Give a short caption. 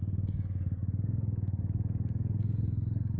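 Motorcycle engine running while the bike is ridden at a steady pace on a wet road.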